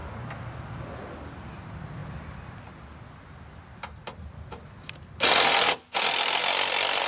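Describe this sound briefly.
Cordless DeWalt impact driver hammering as it backs out bolts on a Jeep's radiator mountings.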